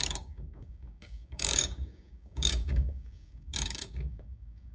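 Hand ratchet clicking in four short bursts about a second apart, tightening star-drive screws into a GM tilt steering column.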